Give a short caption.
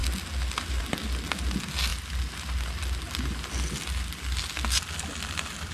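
Whole mackerel sizzling on a hot charcoal barbecue grill, a steady hiss with scattered small pops.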